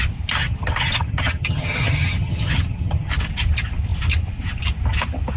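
Spoon scraping and tapping against a small food tray: a string of short, irregular scrapes and clicks over a steady low rumble.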